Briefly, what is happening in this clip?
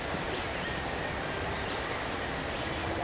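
Wind buffeting the microphone over small waves lapping against an aluminium boat.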